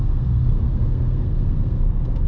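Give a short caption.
Volkswagen Passat B8's 2.0 TDI diesel running while the car drives along, heard as a steady low rumble of engine and road noise with no changes.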